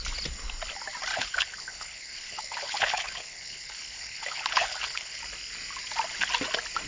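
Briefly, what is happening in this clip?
Water trickling and splashing.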